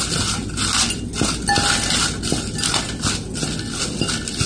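Folded paper slips rustling and crinkling as a hand stirs them around in a glass bowl, in uneven handfuls, with a few light clicks.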